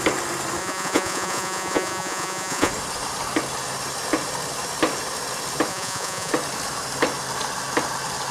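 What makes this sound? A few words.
stand mixer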